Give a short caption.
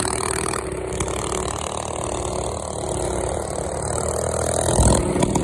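Rupp mini bike's small engine running under way, its pitch rising and falling as the throttle changes.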